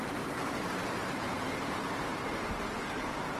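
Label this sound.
traffic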